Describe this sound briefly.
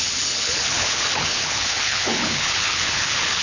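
Steam hissing steadily from an Austerity 0-6-0 saddle tank steam locomotive standing in steam.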